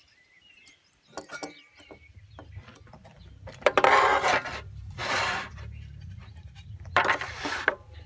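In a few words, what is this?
workshop handling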